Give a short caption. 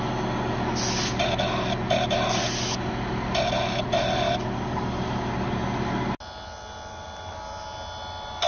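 Electric chainsaw-chain grinder's motor running steadily.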